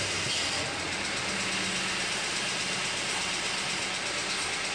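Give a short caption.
Toyota Corolla 2E four-cylinder petrol engine idling steadily, driving its newly fitted power steering pump on the first test run after a manual-to-power steering conversion. A few light clicks sound over the steady running.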